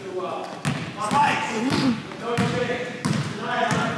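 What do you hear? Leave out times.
A basketball dribbled on a hardwood gym floor, a series of sharp bounces echoing in the hall.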